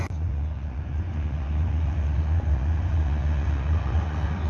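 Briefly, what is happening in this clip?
A city bus passing close by.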